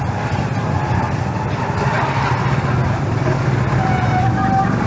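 A motor vehicle engine running steadily with a low rumble.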